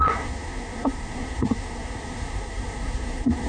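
A low steady hum that cuts off suddenly just after the start. Then faint hiss with about five short, soft clicks scattered through the rest, the first one carrying a brief beep-like tone.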